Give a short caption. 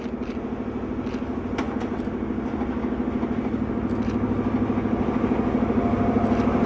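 High Speed Train (InterCity 125) approaching.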